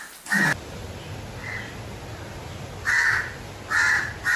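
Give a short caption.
Crows cawing.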